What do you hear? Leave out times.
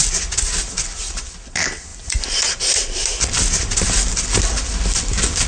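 Irregular soft clicks and rustles over a low steady hum.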